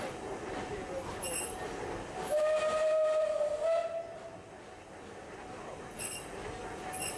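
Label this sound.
steam whistle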